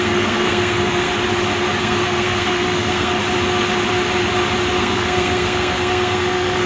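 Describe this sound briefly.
1980 Candy Primato washing machine with its stainless steel FORMULA INOX drum in an intermediate spin at 500 rpm. It makes a steady whine at one pitch over an even rushing noise, with no change in speed.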